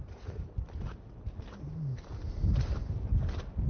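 Footsteps of a person walking on slushy, snow-patched asphalt: a string of soft steps at a walking pace.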